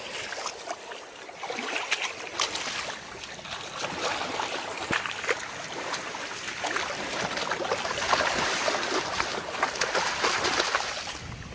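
Water splashing and sloshing as a hooked ray thrashes in the shallows at the water's edge, with many irregular splashes over small waves washing in, busiest and loudest in the later part.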